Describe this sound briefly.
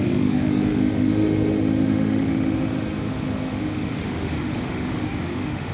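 Several helicopters flying over together.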